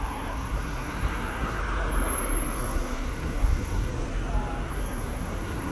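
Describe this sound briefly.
City street traffic.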